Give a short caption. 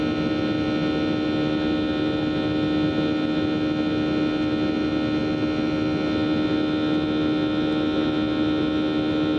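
Boeing 737-800's CFM56-7B turbofan engines heard from inside the cabin during the climb after takeoff: a steady drone with a strong low hum and several steady, higher whining tones above it.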